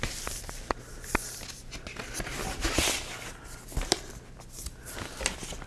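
Handling of a vinyl LP jacket and paper inner sleeve: faint rustling of card and paper with scattered light taps, and a soft swish about two and a half seconds in as the record is turned over.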